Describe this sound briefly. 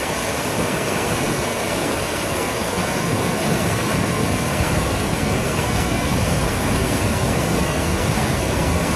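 Steady rushing of a mountain river's white-water rapids.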